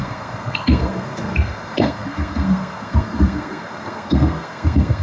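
Computer keyboard typing: a dozen or so irregular key taps and clicks, the sharpest about two seconds in.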